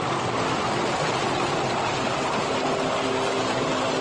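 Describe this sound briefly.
Small waterfall cascades on a mountain brook.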